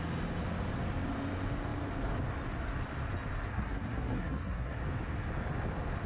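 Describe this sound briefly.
Car driving along a road: steady engine hum under continuous tyre and road noise.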